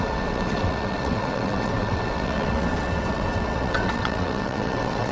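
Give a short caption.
Steady electric fan hum carrying a few faint steady tones.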